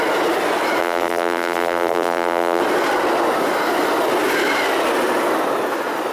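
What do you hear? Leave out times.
Amtrak GE P42DC diesel locomotive sounding its horn for a grade crossing: a series of long blasts with a few shorter breaks, over a crossing bell ringing steadily.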